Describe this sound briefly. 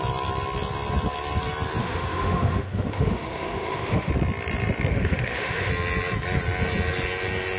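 Motor vehicle running on the road, its engine giving a steady pitched whine that creeps slightly upward over a noisy rumble.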